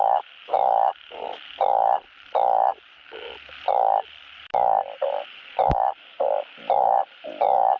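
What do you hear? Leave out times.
Balloon frog (Glyphoglossus molossus) giving its mating call over and over.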